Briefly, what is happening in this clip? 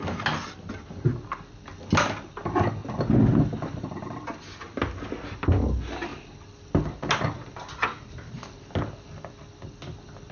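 Irregular knocks and clicks of a plastic television cabinet and its parts being handled and set down on a wooden bench.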